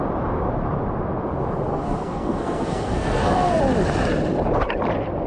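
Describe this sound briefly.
Water rushing past a board-mounted action camera riding a small wave, with wind buffeting the microphone.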